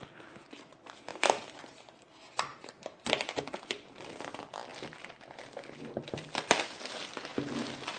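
Retail box packaging of an eero mesh WiFi system being opened and unpacked by hand: irregular crinkling and some tearing, with sharp clicks scattered through it and the loudest snap a little before six and a half seconds in.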